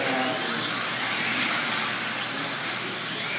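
Slot cars' small electric motors whining as they lap a large multi-lane track, the pitch rising and falling over and over as the cars speed up and slow for the corners.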